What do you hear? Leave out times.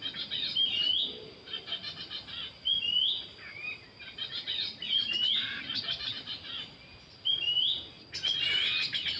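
Black-capped babbler calling.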